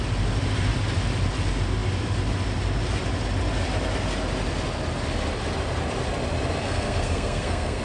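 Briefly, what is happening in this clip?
Diesel-electric locomotives of a Pacific National XR, X and G class light-engine consist running at low speed, a steady low rumble.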